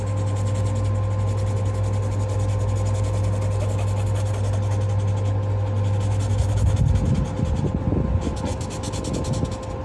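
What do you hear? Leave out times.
Coloured pencil scratching and rubbing on sketchbook paper in short spells of strokes, over a steady low hum.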